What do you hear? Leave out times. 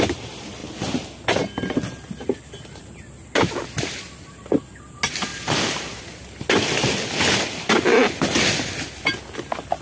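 Oil palm harvesting chisel (dodos) on a long pole chopping into frond bases and a fruit-bunch stalk to cut the bunch free.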